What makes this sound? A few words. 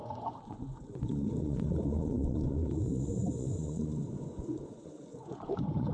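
water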